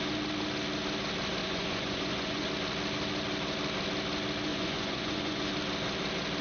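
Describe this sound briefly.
Infiniti EX35's low-mileage 3.5-litre VQ V6 (about 17,000 miles) idling steadily under the open hood.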